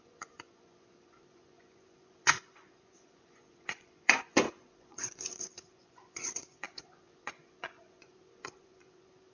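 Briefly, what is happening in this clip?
Scattered quiet clicks and taps of tools and parts being handled during hand soldering of through-hole power MOSFETs on a circuit board.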